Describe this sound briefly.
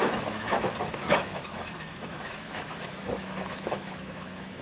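A 1980s Toyota 4x4 pickup's engine running steadily as it crawls up a rock slab, growing fainter as it pulls away.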